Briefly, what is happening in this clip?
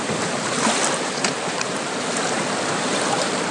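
A fast river rushing steadily, running high and rising with snowmelt. A few faint ticks sound over it.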